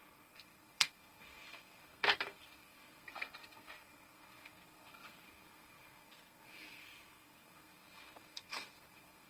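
A few sharp, light clicks and knocks, the loudest about two seconds in, with soft rustling between: a wooden ship model and its spars being handled and shifted.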